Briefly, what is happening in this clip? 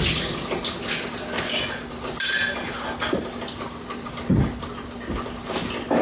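Dishes and cutlery clinking and clattering at a kitchen sink as they are washed and handled.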